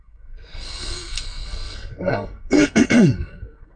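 A man breathes out long and audibly, then clears his throat in two or three short gruff bursts that drop in pitch.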